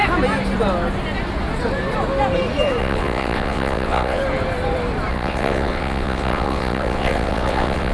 walking in the Business Store hiking area, Very many people and tourists, Binaural recording, Zoom H6+ Soundman OKM II
Huangpu, Shanghai, China